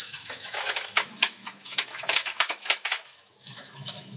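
Light, irregular clicks and taps of a small epoxy brush against a plastic mixing cup and a crankbait held in a clamp, as two-part epoxy is picked up and brushed onto the lure. The taps come about a dozen times, unevenly spaced, with a short lull a little after the middle.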